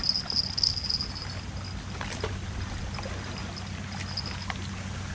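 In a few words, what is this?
boat engine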